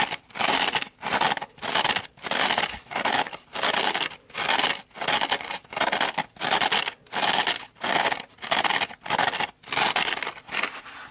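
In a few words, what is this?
sponge scratching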